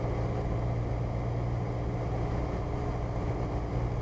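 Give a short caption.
Cessna 172's piston engine and propeller running steadily in flight on approach, heard from inside the cockpit as an unbroken low drone.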